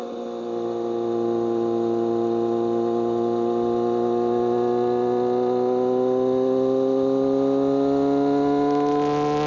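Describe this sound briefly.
BMW K1200R motorcycle's inline-four engine and exhaust pulling under way.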